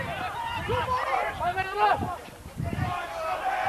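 Men's voices shouting across a rugby pitch around a ruck, several calls overlapping, with a short lull in the middle.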